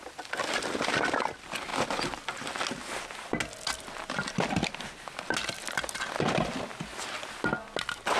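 Split firewood being handled and tossed into a steel campfire ring: an irregular series of sharp wooden knocks and clunks as the pieces strike each other and the ring.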